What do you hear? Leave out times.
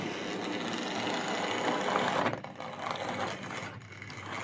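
Tri-ang R.354 'Lord of the Isles' OO gauge model steam locomotive starting off and running on its track: the whirr of its small DC motor and worm gear, with the wheels rattling over the rails.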